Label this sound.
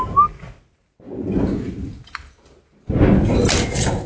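bird handling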